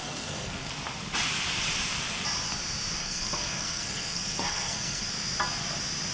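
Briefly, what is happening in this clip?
Prawns hissing as they fry on a hot tawa.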